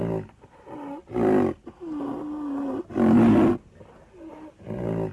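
Rhinoceros calls: a run of short, deep, pitched calls about once a second, with one longer call held at a steady pitch about two seconds in.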